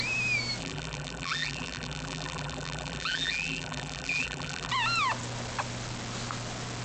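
Newborn puppy squeaking in about five short, high cries, mostly rising in pitch, as the runt struggles to stay latched on to its mother's teat.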